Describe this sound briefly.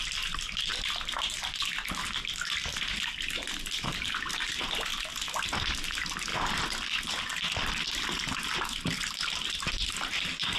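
Trickle of a small waterfall: a steady hiss of falling water, sprinkled with many small splashes of separate drops.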